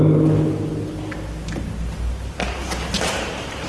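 A man's voice trailing off in the first second, then a quiet low hum with a few faint soft knocks.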